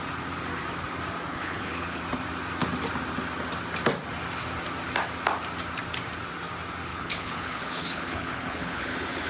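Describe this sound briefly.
Naan dough being slapped and patted by hand into rounds on a floured counter: irregular sharp slaps, over a steady mechanical hum.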